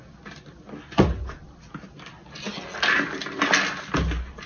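Plastic knocks and clatter as a West Bend Stir Crazy popcorn popper is lifted and turned upside down, with popcorn rustling as it shifts into the clear dome. A sharp knock about a second in is the loudest sound, and another thump comes near the end.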